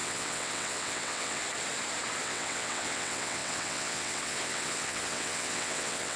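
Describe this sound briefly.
Steady rushing noise of a tall waterfall and the stream running over boulders below it.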